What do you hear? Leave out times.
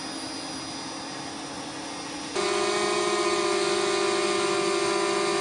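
A Parrot Anafi quadcopter hovering, a steady propeller hum.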